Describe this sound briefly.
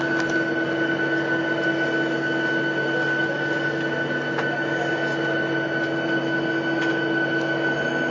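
Steady mechanical drone with a constant high whine, heard from inside an airliner's cabin while a de-icing truck sprays fluid over the wing.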